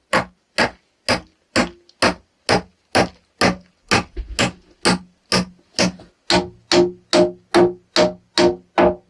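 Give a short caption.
Hammer driving nails into a pine board against a log wall.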